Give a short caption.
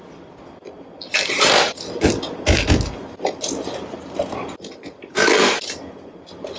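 Plastic freezer bags crinkling and rustling in the hands and being set down into a clear acrylic organizer, with light clicks and taps of plastic on plastic.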